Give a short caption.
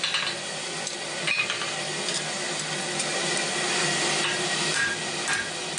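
Ball-pein hammer striking hot steel on an anvil while forging the bit of a pair of blacksmith's tongs.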